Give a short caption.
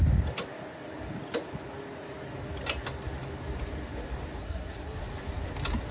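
Scattered light clicks and taps as a flux-core welding gun is set against the sheet-metal chute, over a steady low hum.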